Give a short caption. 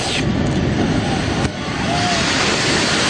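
Storm waves crashing against a seawall and bursting into spray, a continuous loud rush of surf with wind buffeting the microphone.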